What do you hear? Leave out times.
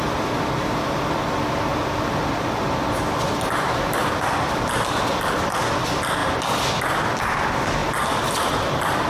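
Table tennis rallies.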